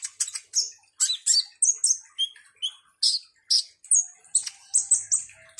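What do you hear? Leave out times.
Male sunbird (kolibri ninja) singing busily: a fast, near-continuous chatter of short, sharp high chirps and brief trills.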